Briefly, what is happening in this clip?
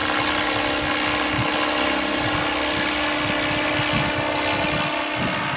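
Radio-controlled model helicopter flying overhead: a steady whine of its motor and rotor at an unchanging pitch, growing slightly louder.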